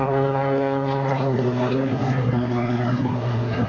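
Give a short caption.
Aerobatic display aircraft droning overhead in formation: a steady, pitched engine hum with a clear ladder of harmonics.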